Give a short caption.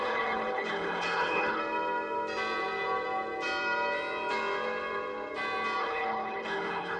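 Church bells pealing: several bells struck in turn, their ringing tones overlapping.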